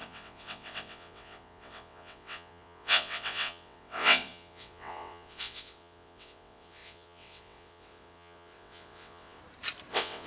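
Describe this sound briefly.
Scattered light metal clinks and clanks from hand tools and the VW bus's rear spring plate being handled.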